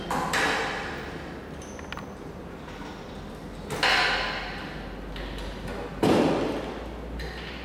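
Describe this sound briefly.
Irregular metal knocks and clanks, about a dozen, some ringing briefly: a dry-cut metal saw's motor head being lowered and held down with its transport chain, and the saw being shifted on the table.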